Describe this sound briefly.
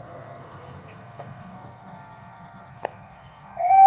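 Crickets chirring steadily in a high, even band.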